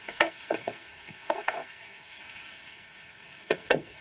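Sliced onions and green chillies sizzling in a kadai, stirred with a steel spatula that scrapes and knocks against the pan several times, the loudest strokes about four seconds in.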